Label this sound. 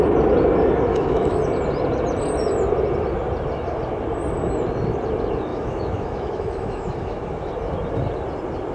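jet engine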